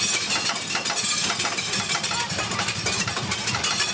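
Wooden roller coaster train clattering and rattling along its track, a dense, fast clatter over a steady low rumble.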